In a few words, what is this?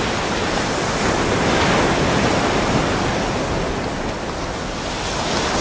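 ocean waves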